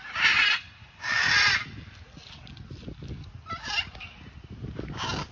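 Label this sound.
macaw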